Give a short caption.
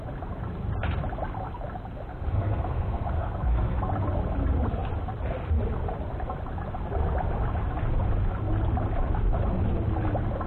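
Water jetting from a pipe and splashing steadily into a tarpaulin fish pond.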